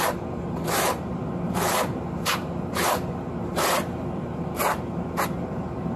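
Steel trowel scraping thin-set mortar onto a concrete block wall in eight short strokes, about one a second, working the mortar into the block.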